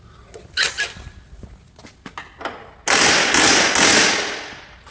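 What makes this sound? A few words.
air tool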